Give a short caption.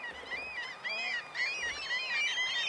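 A flock of birds calling.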